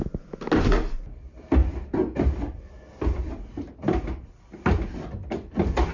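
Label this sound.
footsteps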